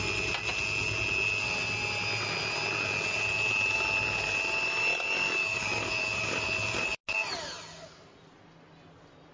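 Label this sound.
hand mixer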